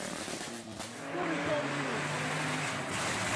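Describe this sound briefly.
Rally car's turbocharged three-cylinder engine, a Peugeot 208 Rally4, driven hard through corners: the engine note falls and climbs again several times with lifts and gear changes, with a few sharp pops and tyre noise.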